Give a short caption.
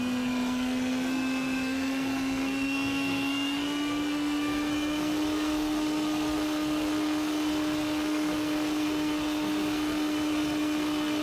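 Electric motor and pusher propeller of a Stryker RC flying wing, heard up close from an onboard camera.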